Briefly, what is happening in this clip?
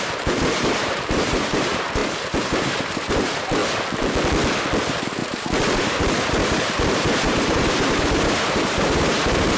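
Daylight fireworks.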